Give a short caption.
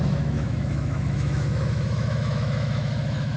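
Metra commuter train passing close by: stainless bilevel passenger cars roll past with rapid wheel clicks over the rail joints, under the steady low drone of the diesel locomotive.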